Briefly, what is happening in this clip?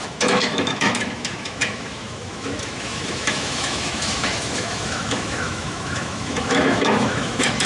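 Small metal screws and nuts clicking and rattling against a sheet-metal bracket as they are fitted and tightened by hand.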